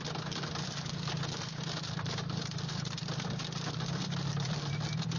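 Hailstones pelting a moving car, heard from inside the cabin: a dense, constant run of small hits on the roof and windshield over the car's steady engine and road drone.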